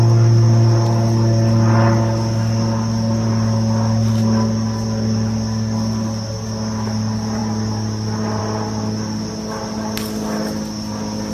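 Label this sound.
insects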